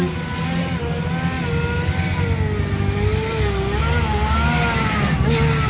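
Car engine revving at the start line, its pitch rising and falling, over a low engine rumble. A single sharp crack sounds near the end.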